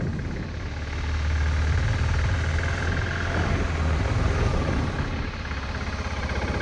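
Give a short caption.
A vehicle engine running steadily.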